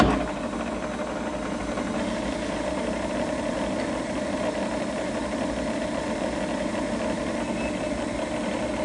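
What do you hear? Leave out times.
Hafco BM-63VE milling machine's spindle running steadily with a hum.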